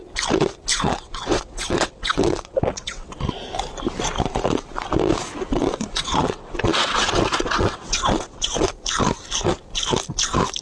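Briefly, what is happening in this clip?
Hard and crushed ice being bitten and chewed.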